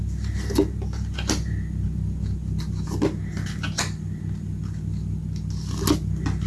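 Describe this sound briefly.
A stack of card postcards being leafed through by hand.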